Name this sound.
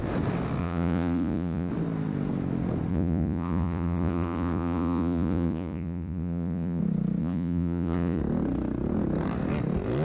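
dirt bike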